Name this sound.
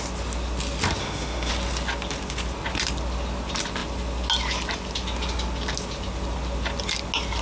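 stirring, paper rustling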